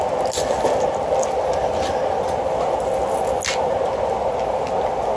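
Low, steady room hum with a few faint, sharp clicks, one about half a second in and one about three and a half seconds in, from costume jewelry being handled.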